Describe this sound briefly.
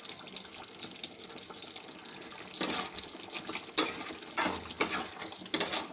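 Spatula stirring chicken in a metal pan, clinking and scraping against the pan in irregular knocks, over a steady sizzle of frying.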